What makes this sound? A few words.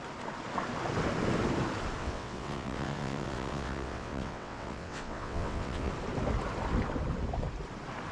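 ocean waves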